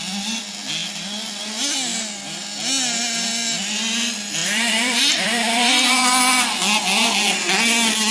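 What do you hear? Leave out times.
Traxxas Jato 3.3 radio-controlled truck's two-stroke nitro engine idling and revving over and over, its pitch swooping up and falling back as the truck accelerates and slows.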